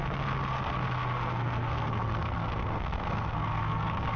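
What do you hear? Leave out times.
Motorcycle engine running at low speed, heard close up from down at the leg protector.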